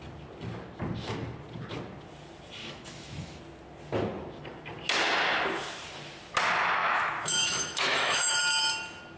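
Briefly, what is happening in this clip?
Plywood box panel being handled and knocked into its clips: soft bumps and shuffling.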